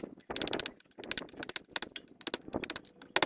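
Hand hammer striking a steel chisel to chip out the grid-cut cubes of stone from a stone block being hollowed into a sink bowl: repeated ringing metallic strikes, irregular, two or three a second.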